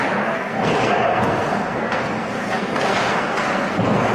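Ice hockey play on the ice: several hard knocks of sticks and puck over a steady noisy rink background, the sharpest about four seconds in.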